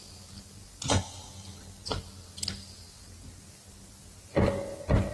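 Eating sounds from chewing a mouthful of fufu with egusi soup: sharp wet mouth clicks and smacks. There are five of them at uneven spacing, and the two loudest come close together near the end.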